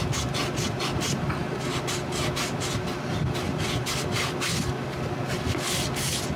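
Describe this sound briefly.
Hand sanding block rubbed back and forth over a painted chipboard box, sanding back a coat of antiquing cream. Quick, rasping strokes come in runs broken by a few short pauses.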